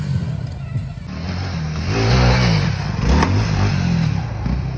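Suzuki V-Strom 250 single-cylinder motorcycle engine revving up and down as it is ridden on a dirt track, louder and closer from about two seconds in.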